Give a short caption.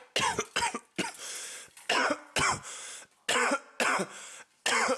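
A person coughing over and over, in many short harsh coughs that come in irregular runs with brief pauses between them.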